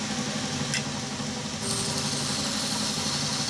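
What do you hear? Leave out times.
Belt grinder motor running with a steady hum while a ZDP-189 yanagiba blade is ground against the abrasive belt.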